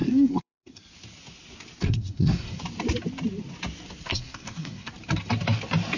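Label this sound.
pigeon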